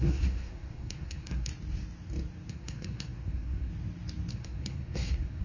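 Small metal number dials of a TSA combination cable padlock clicking as they are turned by a fingertip, in quick runs of a few clicks at a time, with brief handling rubs on the lock near the start and near the end.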